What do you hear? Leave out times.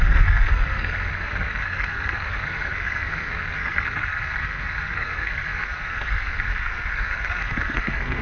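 SM30 diesel shunting locomotive's engine running at a steady speed.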